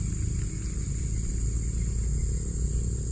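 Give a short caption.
Outdoor ambience: a steady high-pitched insect drone over a low rumble.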